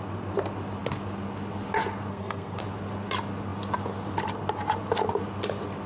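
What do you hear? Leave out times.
Light clicks and knocks of a bowl and a plastic scraper against a stainless steel mixing bowl as sabayon is poured and scraped out onto whipped cream, over a steady low hum.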